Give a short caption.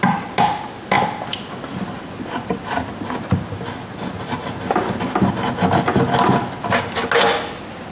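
Phillips screwdriver backing a screw out of a plastic headlight assembly, with scattered clicks and short scraping sounds as the plastic housing and parking light are handled.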